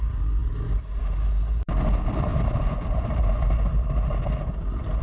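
Motorcycle engine running while riding, heard from the passenger seat, under steady wind rumble on the microphone. The sound drops out for an instant about two seconds in, then carries on the same.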